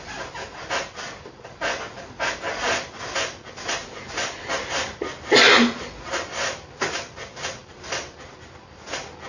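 Hands massaging a thigh on a treatment table: short irregular rubbing and rustling strokes of palms over skin and fabric, with one much louder burst about halfway through.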